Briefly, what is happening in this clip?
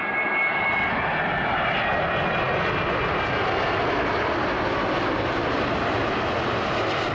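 Boeing 787-9 Dreamliner jet engines howling on final approach.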